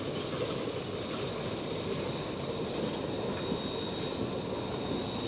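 A train passing at close range: the steady rumble and clatter of the Heisler geared steam locomotive's running gear and wheels, followed by the cars behind it.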